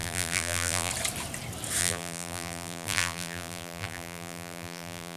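Small splashes and trickling of shallow pond water stirred by hands at the bank, in scattered short bursts, the loudest about two and a half seconds in.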